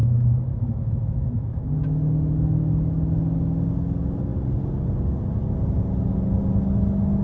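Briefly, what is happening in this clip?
Dodge Charger Scat Pack's 392 (6.4 L) HEMI V8 heard from the driver's seat while cruising at highway speed, with steady low rumble underneath. The engine holds a steady note for long stretches.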